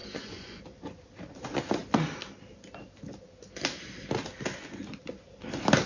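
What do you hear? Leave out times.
Cardboard parcel being opened by hand: scattered rustles, scrapes and light knocks of cardboard and packing.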